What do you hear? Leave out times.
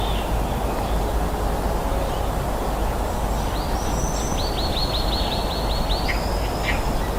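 Park ambience.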